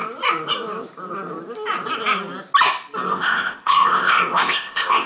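Puppies growling and yapping at each other in play, with two sharp, loud barks about two and a half and three and a half seconds in.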